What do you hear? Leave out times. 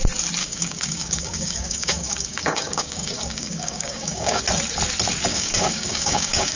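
Pork cubes sizzling in oil in a metal wok.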